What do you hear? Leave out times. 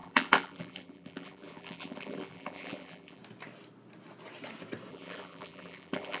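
Packaging being opened by hand.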